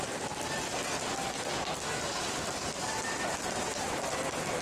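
Heavy rain falling steadily close to the microphone, a dense hiss broken by many sharp individual drop hits. Under it, faintly, the cars of a freight train roll past.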